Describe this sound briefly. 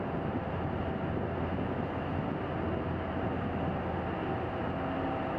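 Steady mechanical drone of a car ferry's engines and machinery heard on the vehicle deck, with a low hum and several held tones.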